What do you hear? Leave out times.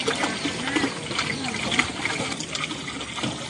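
Water trickling, with many small clicks and light splashes at the water's surface.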